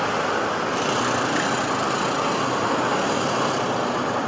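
Steady road traffic noise, an even wash of passing vehicles with no single event standing out.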